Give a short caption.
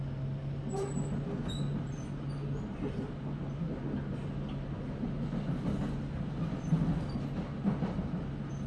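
Electric commuter train running, heard from inside the passenger car: a steady low hum over a rumble of wheels on the rails, with scattered light clicks.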